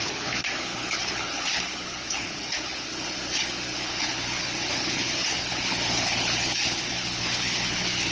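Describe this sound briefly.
Light truck's turbo-intercooled diesel engine labouring up a steep muddy slope.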